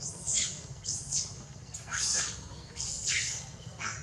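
Baby long-tailed macaque giving high-pitched squealing calls, each one rising and then falling in pitch, about one a second, over a steady low hum.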